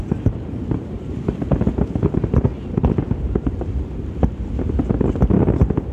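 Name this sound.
fireworks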